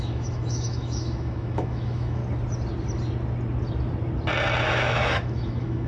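Steady low rumble of a freight train going away, with songbirds chirping over it. A short hiss lasting about a second comes about four and a half seconds in.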